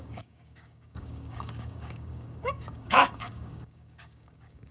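A dog giving a few short, excited yips, the loudest a little past the middle.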